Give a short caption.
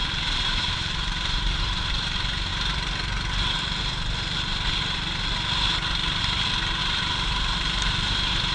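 Outrigger boat's engine running steadily under way, with a steady whine over a low rumble.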